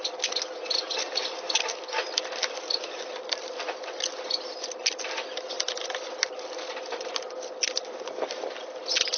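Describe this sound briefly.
Packing tape being pulled off a handheld tape dispenser and pressed onto cardboard, heard as scattered clicks, scrapes and short tearing sounds over a faint steady hum.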